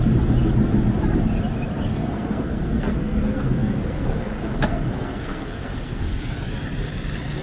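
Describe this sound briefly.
A light-rail tram passing close by.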